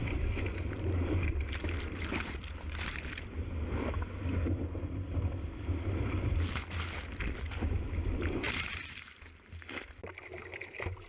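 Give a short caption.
Whitewater rushing and splashing over a surfboard-mounted camera as the board rides a breaking wave: a heavy low rumble of water buffeting the housing, with frequent sharp splashes on top.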